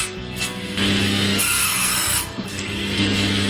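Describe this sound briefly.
Table saw running, its blade cutting an aluminium bar held in a wooden jig. The cutting noise comes in three stretches with short dips between them, over a steady motor hum.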